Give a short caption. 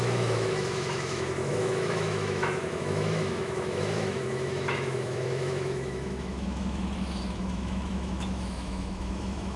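An engine running under changing load, its note shifting up and down, with scattered metal clanks.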